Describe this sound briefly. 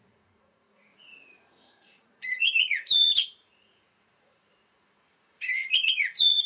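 Orange-headed thrush (anis merah) singing loudly in bursts of rapid whistled notes that glide up and down.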